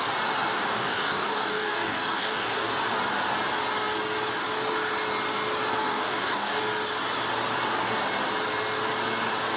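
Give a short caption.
Hoover WindTunnel U6401-9RM self-propelled upright vacuum cleaner running over carpet with a steady motor whine.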